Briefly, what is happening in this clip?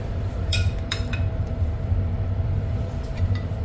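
Occasional clinks of cutlery and dishes.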